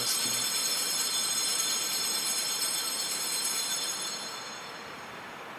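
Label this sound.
altar bell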